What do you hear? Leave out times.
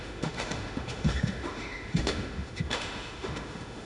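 Badminton rally: sharp racket strikes on the shuttlecock.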